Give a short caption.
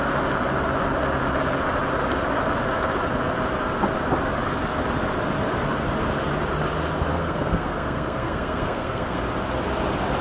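Street traffic noise with wind on the microphone during a city ride on an electric scooter.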